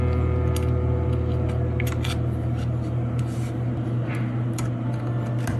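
Scattered small clicks and ticks of a plastic pry tool and fingers working the smartphone's board-to-board flex-cable connectors, over a low steady hum.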